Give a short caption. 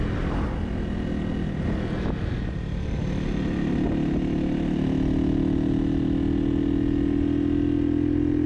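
Barton Volcano 50cc moped engine under way, geared with a 15-tooth front sprocket instead of the stock 12-tooth.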